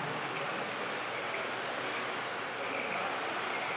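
Electric 1/10-scale RC touring cars racing on a carpet track: a steady wash of motor whine and tyre noise, with faint whines rising and falling as cars accelerate and pass.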